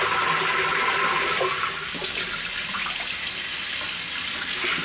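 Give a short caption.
Kitchen faucet running steadily into a stainless steel sink, the stream splashing into and over a glass fishbowl of aquarium gravel that is being rinsed clean.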